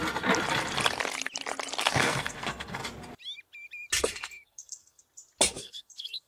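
Gritty wet cement mix pours out of a tin-can toy cement mixer drum into a small plastic bucket, a crackling rush lasting about three and a half seconds. A few sharp clicks and short high chirps follow.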